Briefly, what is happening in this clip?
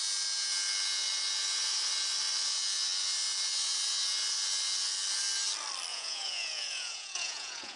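Milwaukee cordless angle grinder with a cut-off disc running at speed, cutting relief grooves across the threads of a steel wheel stud held in a vise.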